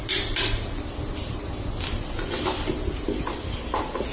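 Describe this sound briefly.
Hard plastic clicks and knocks as the parts of a TV stand and a screwdriver are handled and fitted together.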